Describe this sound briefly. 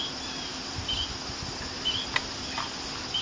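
Outdoor insect chorus.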